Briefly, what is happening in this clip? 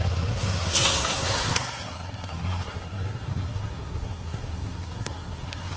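Motorcycle engines running as the bikes ride up a dirt track toward a water crossing.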